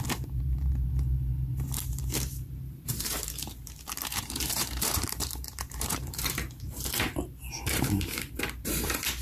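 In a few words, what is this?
plastic bag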